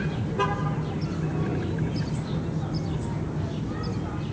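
Small birds chirping in short, scattered high calls over a steady low hum, with a brief pitched call about half a second in.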